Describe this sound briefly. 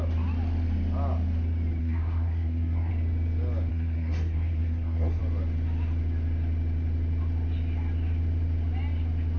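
Alexander Dennis Enviro200 MMC single-deck bus with a Voith automatic gearbox, heard from inside the passenger saloon: the engine runs steadily with a deep hum, under passengers' talk.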